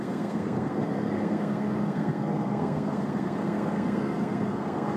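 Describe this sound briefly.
Cabin noise on the upper deck of an Alexander Dennis Enviro 400 double-decker bus on the move: a steady low engine and drivetrain drone over road noise.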